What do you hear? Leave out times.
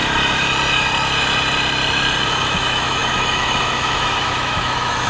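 ATV engine running steadily at low revs.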